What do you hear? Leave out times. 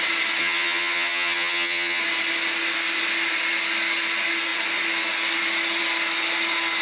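AEG HX6-30STM cordless handheld vacuum cleaner running steadily with a constant whine and suction hiss as its nozzle works over a doormat.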